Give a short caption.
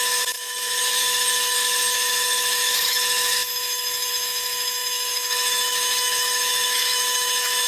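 Metal lathe turning a titanium bar, the machine running steadily under cut.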